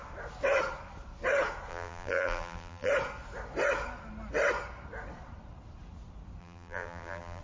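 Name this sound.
dog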